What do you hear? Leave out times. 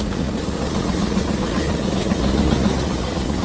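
Steady low running noise of a Chevrolet Beat hatchback driving slowly, heard from inside the cabin.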